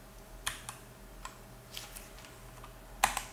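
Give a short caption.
Computer keyboard: a few scattered key presses.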